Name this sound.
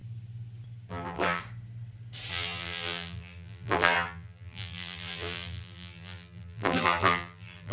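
cat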